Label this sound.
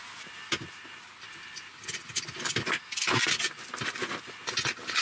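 spray can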